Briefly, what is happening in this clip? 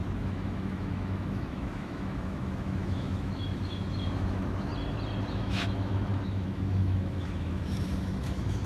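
Steady low hum of a running engine. Faint short high chirps of small birds come a few times.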